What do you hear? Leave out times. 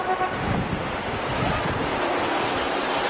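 Traffic noise: a steady hiss of passing vehicles.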